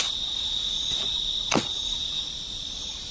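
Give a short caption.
Wooden stakes being knocked into the ground.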